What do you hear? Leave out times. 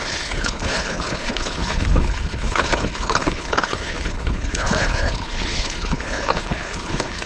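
Mountain bike climbing a steep, rocky trail: the tyres and bike rattle over rocks with scattered sharp clicks and knocks.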